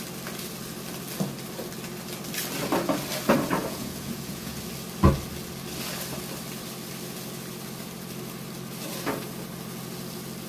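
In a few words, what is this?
spatula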